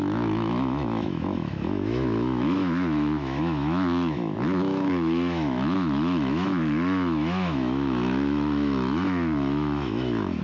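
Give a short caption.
Dirt bike engine heard up close from on the bike, revving up and down over and over under throttle while riding a hill.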